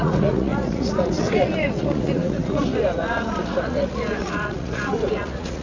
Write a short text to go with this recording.
ancient amphitheatre on a sunday afternoon